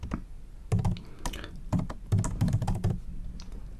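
Computer keyboard typing, faint: quick runs of keystrokes with short gaps between them.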